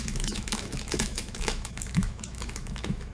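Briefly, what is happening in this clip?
Foil wrapper of a Panini trading-card pack crackling and crinkling as it is pulled open by hand.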